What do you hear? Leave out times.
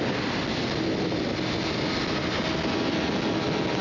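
BMW S1000RR inline-four engine running at high, fairly steady revs under constant wind rush, its pitch rising and easing a little with the throttle.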